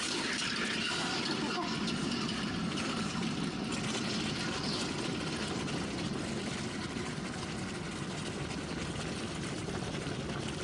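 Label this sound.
quenching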